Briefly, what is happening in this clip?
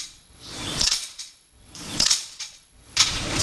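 Suppressed Century Sterling Sporter, a semi-automatic 9mm carbine with a short barrel, fired in single shots.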